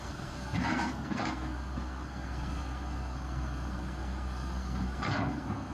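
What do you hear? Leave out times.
Tata Hitachi hydraulic excavator digging, its diesel engine running steadily with sharp metallic knocks now and then.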